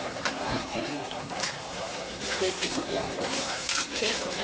P.za mercato, Parabiago, Mercato del giovedì
Il mercato del giovedì mattina, luogo di ritrovo dei parabiaghesi. Il milanese si mescola agli altri dialetti e lingue straniere.
Parabiago Milan, Italy, 15 August 2006, ~11:00